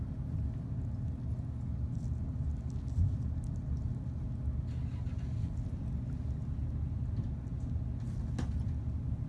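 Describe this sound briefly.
Steady low machine hum, with a few faint short clicks of metal instruments.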